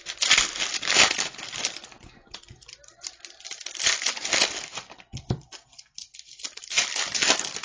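Basketball trading-card pack wrappers of foil and plastic being torn open and crumpled by hand, crackling in three loud bursts of a second or two each.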